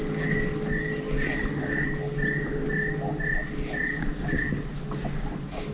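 Insects shrilling in one steady high tone, with a run of about a dozen short repeated chirps, about two a second, that stops about four and a half seconds in. A few faint knocks are heard now and then.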